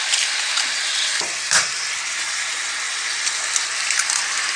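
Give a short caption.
Ground beef frying in a cast iron skillet with a steady sizzle, broken by sharp cracks and taps as eggs are cracked and dropped into the pan.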